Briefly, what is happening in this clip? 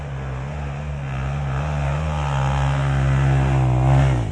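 Dirt bike engines revving hard under load on a steep, muddy hill climb, the revs rising and falling as the riders work the throttle.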